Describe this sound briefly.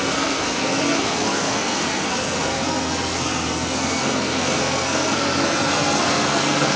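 Vehicle engine running steadily under load as it climbs a rough dirt track, with steady road noise from the tyres.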